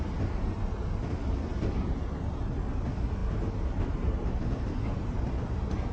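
Grove TM1500 truck crane's diesel engine running steadily, a low, even rumble.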